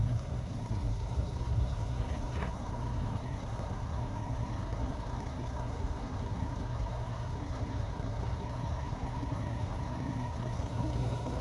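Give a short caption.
Scania R450's 13-litre straight-six diesel engine idling steadily.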